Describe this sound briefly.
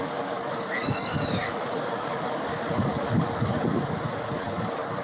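Steady road rumble, rattle and wind noise of a ride in an open-sided passenger rickshaw.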